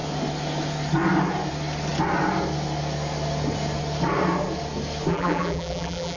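Steam hissing steadily in the cab of a 1922 Baldwin 2-8-2 steam locomotive, over a steady low hum, with louder surges of hiss every second or two.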